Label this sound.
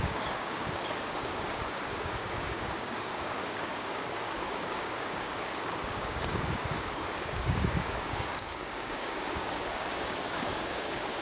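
waterfall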